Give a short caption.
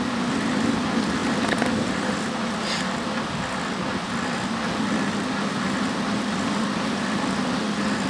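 Steady wind and rolling noise of a bicycle riding along a paved trail, with a few faint clicks and rattles.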